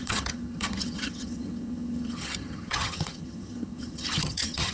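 Tarot cards being handled and flipped through: scattered soft clicks and rustles of card stock, in clusters near the start, about three seconds in and about four and a half seconds in.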